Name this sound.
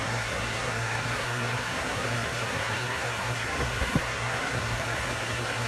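ferry engine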